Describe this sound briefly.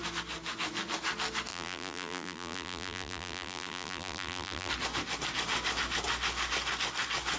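Jiffy Pop aluminium pan being shaken back and forth on an electric coil burner: a steady, fast scraping of the pan's base over the coil.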